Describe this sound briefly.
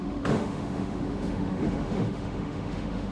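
Singapore MRT train running, heard as a steady electric hum over rail and wheel noise.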